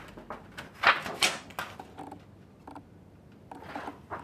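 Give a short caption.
Thin metal solder-paste stencil being lifted, flexed and slid over a mat by hand while it is lined up on a small circuit board: three short rustling, scraping bursts, the first two loudest.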